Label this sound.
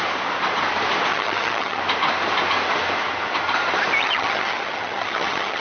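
train wheels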